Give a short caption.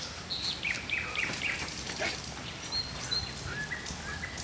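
Woodland songbirds chirping and calling over a steady background hiss.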